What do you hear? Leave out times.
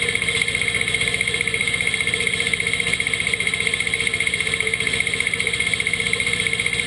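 Yanmar 2210B compact tractor's diesel engine running steadily under load while driving a PZ CM 135 drum mower through standing hay, with a steady high whine over the engine.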